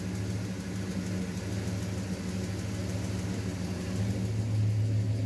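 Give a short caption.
A freshly rebuilt Pontiac 400 V8 with a Ram Air III camshaft in a 1970 Pontiac GTO, idling steadily shortly after a cold start.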